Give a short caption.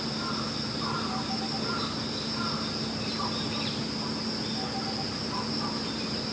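Steady ambient background noise with a constant high whine and a low hum.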